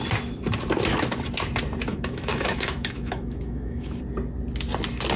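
Irregular light clicks and taps with a little rustle, from a bag of garlic bulbs and other items being handled on a kitchen counter. The clicks are sharp and closely spaced for about three seconds, then the sound goes quieter.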